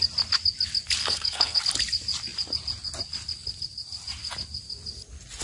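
High, evenly pulsed chirping, most likely a cricket or similar insect, which stops about three-quarters of a second before the end. Under it are irregular sharp clicks and smacks, likely from people eating by hand.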